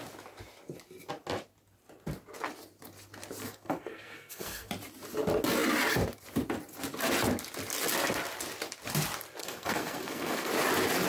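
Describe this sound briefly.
Sealed plastic bags of LEGO parts crinkling and rustling in irregular bursts as they are taken out of a cardboard box and set down, with scattered light knocks.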